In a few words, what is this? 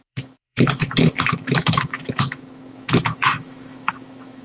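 computer keyboard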